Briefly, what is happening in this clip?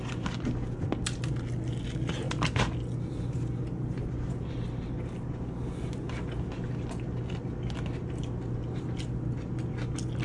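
A person chewing a mouthful of food close to the microphone, with irregular wet crunches and mouth clicks, over a steady low hum.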